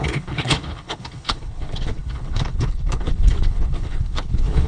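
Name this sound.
plastic parts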